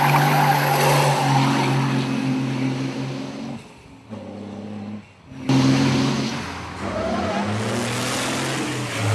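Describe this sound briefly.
Race truck's diesel engine running hard at shifting revs while its tyres squeal and skid through smoky spins.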